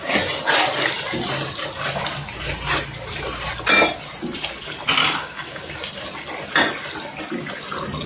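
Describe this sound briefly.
Wooden spatula stirring frying spice paste for a beef curry in an aluminium pan: scattered scrapes and knocks against the pan over a low frying hiss.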